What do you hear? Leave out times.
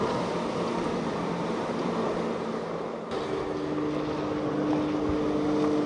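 Outboard motors on center-console boats running at speed, over the rushing noise of the hull and wake through the water.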